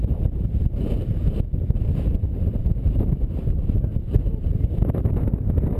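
Wind buffeting a helmet-mounted camera's microphone: a loud, steady rumble.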